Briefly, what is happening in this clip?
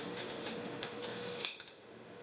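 Boiling water poured from a ceramic electric kettle onto diced pork back fat in a metal colander, scalding it, while a spoon clinks and scrapes against the colander as the fat is stirred.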